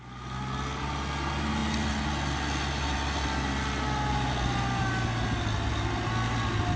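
Tractor engine running steadily while working a flooded rice paddy: a steady low drone with a fainter whine above it, fading in after a moment of silence at the start.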